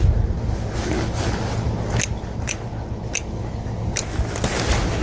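Hand pruners snipping through sweet potato vines: four sharp snips in quick succession starting about two seconds in, with soft rustling of the stems and leaves around them.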